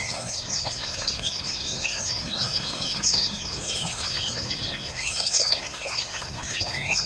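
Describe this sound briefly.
A flock of many white-eyes (pleci) chirping together in a dense, continuous chorus of short, high twittering notes. This is an 'ombyokan' recording, played to caged pleci to set them singing.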